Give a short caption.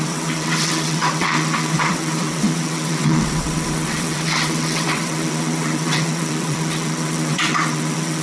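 Scattered light clinks and knocks of kitchen utensils against a metal bowl and the counter during food preparation.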